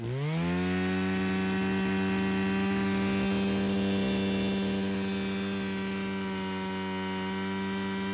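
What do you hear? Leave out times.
Mitsubishi TL23 brush cutter's 23cc two-stroke engine being pull-started.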